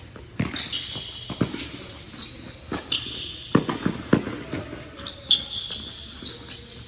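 Tennis rally on an indoor hard court: sharp pops of racquets striking the ball and the ball bouncing, several in all, with rubber-soled shoes squeaking on the court between shots.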